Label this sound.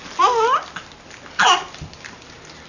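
child voice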